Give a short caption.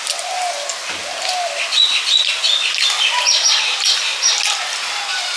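Birds singing and calling.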